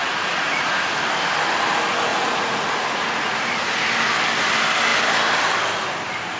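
Road traffic noise, a steady wash of passing vehicles that swells about four and a half seconds in and then drops off near the end.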